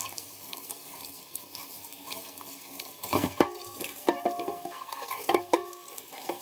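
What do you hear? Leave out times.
Water splashing in a stainless steel sink as an Instant air fryer basket is scrubbed with a soapy sponge and rinsed by hand, with frequent clatters and knocks of the basket against the sink.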